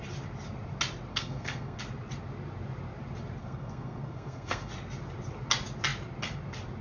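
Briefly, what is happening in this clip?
A tarot deck being shuffled by hand: an irregular run of soft card snaps and clicks, some in quick clusters, over a faint steady low hum.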